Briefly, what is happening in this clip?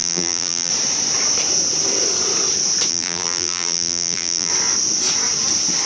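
Crickets chirring steadily in one continuous high-pitched band. Over it come scattered knocks and scrapes from a wooden cooking stick turning stiff ugali in a metal pot over a wood fire.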